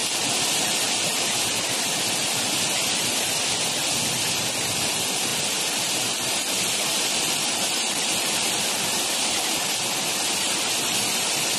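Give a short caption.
Heavy rain pouring down in a steady, dense hiss, with no letup.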